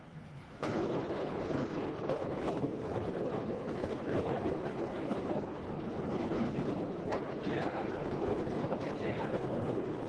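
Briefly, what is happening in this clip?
Skateboard wheels rolling and carving around a wooden bowl in a steady rumble, broken by frequent sharp clacks of the board against the wood. Voices call out now and then over it.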